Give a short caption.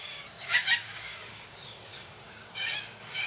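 Cockatoo calling: short, harsh screeches repeated at irregular intervals, some much louder than others.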